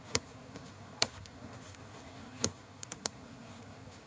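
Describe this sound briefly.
Snap-off utility knife trimming a rubber eraser stamp block: an irregular run of sharp little clicks and scrapes as the blade slices through the eraser.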